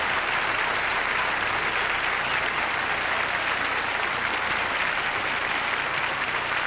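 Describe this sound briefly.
Large audience applauding steadily.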